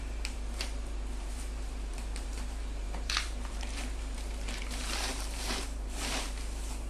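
Bubble wrap rustling and crinkling as it is cut and pulled off a shock absorber, with a few sharp clicks, the loudest about three and a half seconds in, and two longer rustles near the end.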